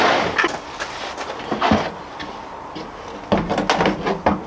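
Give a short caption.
Plywood camp kitchen box being handled and dragged across a pickup's ribbed bed liner.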